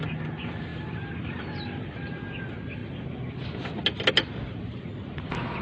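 A few sharp metallic clicks and taps from hand tools worked around a truck's air-brake air dryer, bunched together about four seconds in, over a steady low background hum.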